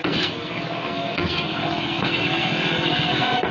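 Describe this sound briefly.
A meat cleaver chopping beef on a wooden tree-trunk block, about seven sharp chops at uneven intervals.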